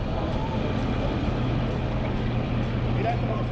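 Idling engine: a steady low hum under an even wash of outdoor background noise, unchanging throughout.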